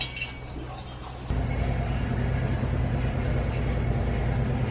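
A few light metallic clinks, then about one and a half seconds in, a steady low hum of workshop machinery starts abruptly and runs on evenly.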